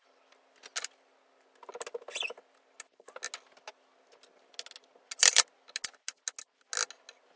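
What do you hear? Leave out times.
Metal kitchen tongs clicking and clinking against bowls and a wire rack while chicken breasts are dredged in flour and wet batter. Irregular sharp clicks and taps.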